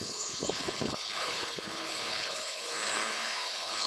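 Thunder Tiger Mini Titan E325 V2 electric RC helicopter in flight, its motor and rotor whine sliding up and down in pitch as it manoeuvres. A few brief thumps come in the first second.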